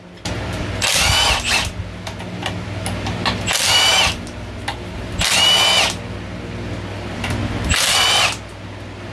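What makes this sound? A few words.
power tool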